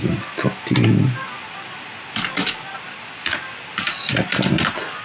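Typing on a computer keyboard: sharp keystrokes come in short, irregular bursts with pauses between them as a line of text is typed and corrected.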